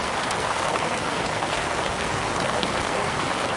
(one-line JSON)
{"title": "建農里, Taitung City - Streams and waves", "date": "2014-09-04 16:01:00", "description": "Streams and waves, The weather is very hot\nZoom H2n MS +XY", "latitude": "22.71", "longitude": "121.10", "altitude": "4", "timezone": "Asia/Taipei"}